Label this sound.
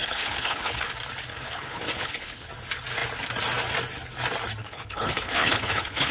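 sandwich wrapper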